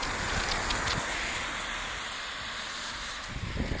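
A car going by on the road: a rushing tyre noise that fades away over about three seconds. Low bumps from the phone being handled come back near the end.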